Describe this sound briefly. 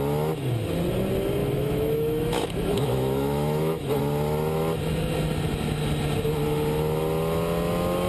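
Kawasaki ZX-10R sportbike's inline-four engine under hard acceleration.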